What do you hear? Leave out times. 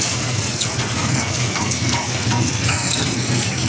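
Automatic wafer biscuit packing line running: a horizontal flow-wrap packing machine and its conveyors give a steady mechanical whir over a low hum, with faint light clicking.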